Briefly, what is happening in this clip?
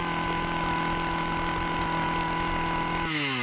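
Stihl FS 2100 brush cutter's small two-stroke engine, about 22cc, revved up to a steady high speed.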